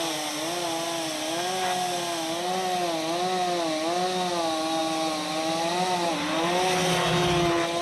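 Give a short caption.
Chainsaw carving into a palm trunk, the engine revving up and down over and over as the cuts are worked, with a few louder surges.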